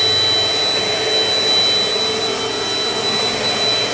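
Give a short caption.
Dirt Devil Dynamite upright vacuum cleaner running steadily with a high whine as it is pushed over the floor.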